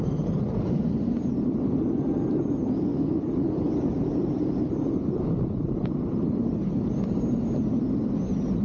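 Steady, loud wind rush buffeting the microphone of a helmet-mounted camera while its wearer rides fast down a snow slope, mixed with the hiss of sliding through the snow.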